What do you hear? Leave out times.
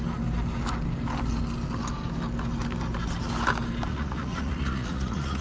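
Axial SCX24 micro rock crawler climbing boulders: its small electric motor and gears whir steadily under scattered clicks and knocks of the Injora tires and chassis on rock.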